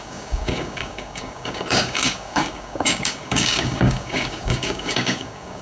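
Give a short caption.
Plastic K'nex pieces clicking as rods are snapped into connectors and set down on a wooden table: irregular sharp clicks and taps.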